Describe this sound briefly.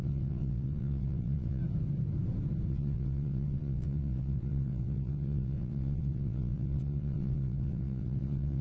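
Jet airliner cabin noise during the climb after take-off: the engines and rushing air make a steady, loud, low rumble inside the cabin.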